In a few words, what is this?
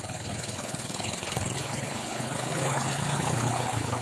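motorcycle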